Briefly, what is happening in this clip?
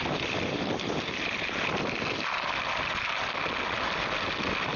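Electric fat-tyre bike (Cyrusher Ranger) riding over a rough grass and dirt farm track: a steady rush of tyre and ride noise with frequent small knocks and rattles from the bumps.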